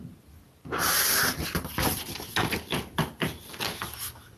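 A sheet of grid paper handled on a cutting mat: a brief hiss about a second in as it slides, then irregular crackling and crinkling as it is lifted and bent over to be folded in half.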